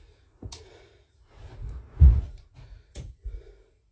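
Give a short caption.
A person breathing audibly, a slow series of breaths.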